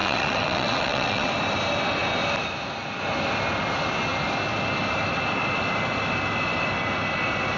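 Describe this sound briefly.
Airbus A320-232's twin IAE V2500 turbofan engines running at taxi power: a steady jet roar with a high turbine whine.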